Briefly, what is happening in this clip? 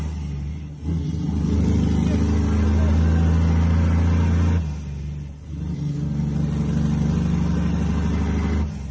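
Cummins ISX inline-six diesel in an International PayStar dump truck pulling through the gears of an 18-speed transmission. There are long pulls under power, each broken by a short dip as it is shifted.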